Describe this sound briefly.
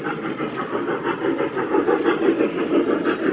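Trackless ride-on mall train passing close.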